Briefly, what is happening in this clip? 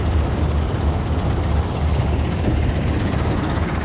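Steady, loud mechanical din of a McCloskey R155 mobile screening plant running with lime rock: diesel engine, shaking screen deck and rock rattling through the screens, with no break.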